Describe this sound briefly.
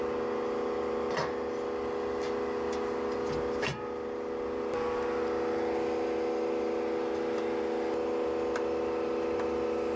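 Steady machine hum from a running motor, with several pitched tones that hold level throughout.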